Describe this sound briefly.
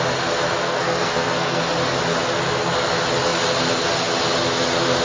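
ATR 72 turboprop airliner taxiing with both engines running: a steady propeller drone with a hissing whine above it, growing slightly louder as it approaches.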